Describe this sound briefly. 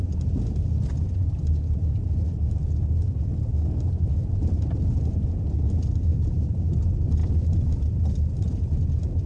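Vehicle driving over a bumpy gravel dirt road, heard from inside the cab: a steady low rumble of the engine and tyres on gravel, with scattered small clicks and knocks from the jolting.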